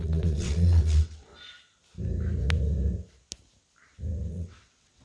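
Golden retriever growling low in four rumbling bouts, a play growl during a tug-of-war over a plush toy. A couple of sharp clicks fall between the second and third growls.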